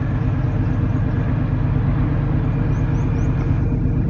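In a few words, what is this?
diesel locomotive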